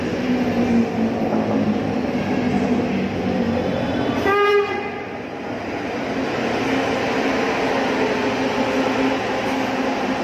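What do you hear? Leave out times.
Hyundai Rotem–Toshiba electric light-rail train running into an elevated station, with a steady hum and the rumble of its wheels on the track.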